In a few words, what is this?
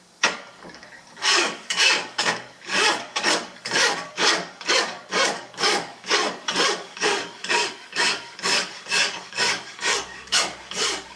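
file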